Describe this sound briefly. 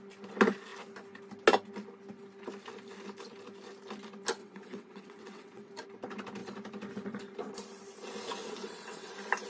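Dishes, pots and utensils clinking and knocking as they are washed at a kitchen sink.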